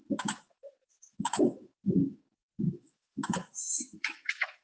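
Computer keyboard and mouse clicks: a dozen or so short, irregular taps with gaps of silence between them.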